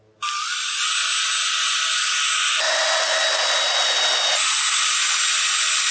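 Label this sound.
cordless drill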